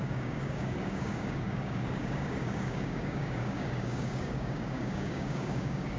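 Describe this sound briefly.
NYC subway train of R62 cars pulling into an underground station and slowing to a stop.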